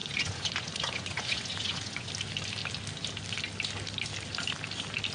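Battered Spanish mackerel strips deep-frying in a pan of hot oil: a steady sizzle thick with small crackles and pops.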